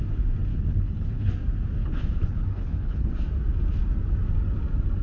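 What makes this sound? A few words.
road traffic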